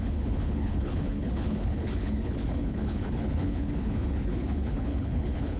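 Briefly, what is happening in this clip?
Freight train cars (tank cars and boxcars) rolling past at close range: a steady, heavy rumble of steel wheels on rail, broken by many sharp clicks and clacks as the wheels cross rail joints.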